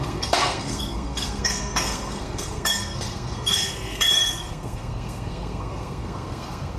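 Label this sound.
alignment clamp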